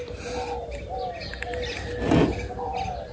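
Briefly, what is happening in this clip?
Birds chirping and twittering, short repeated calls over a faint steady tone.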